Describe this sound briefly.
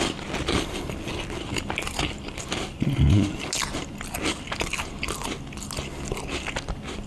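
A person chewing a cracker sandwich filled with chicken salad: crisp crunching of two stacked crackers.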